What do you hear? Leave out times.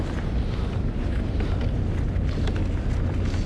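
Wind buffeting the microphone, a steady low rumble.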